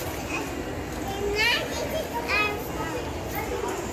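Two short, high-pitched squeals from a child, about a second apart, over a background murmur of voices.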